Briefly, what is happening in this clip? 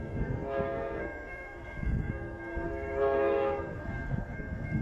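Diesel locomotive horn sounding four blasts (long, short, long, long) over the steady low rumble of diesel locomotives.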